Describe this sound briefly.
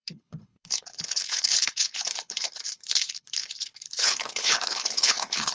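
Foil wrapper of a Panini Prizm trading-card pack being torn open and crinkled by hand. The crackling comes in three stretches.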